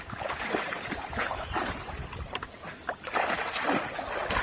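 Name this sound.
swimmer splashing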